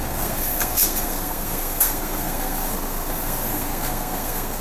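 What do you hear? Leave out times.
Low steady rumble and hum inside the carriage of an ED4M electric train at the platform.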